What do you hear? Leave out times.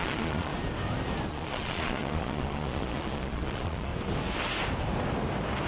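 Freefall wind blasting over a camera microphone during a tandem skydive.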